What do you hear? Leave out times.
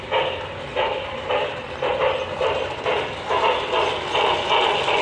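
O gauge model trains running on three-rail track.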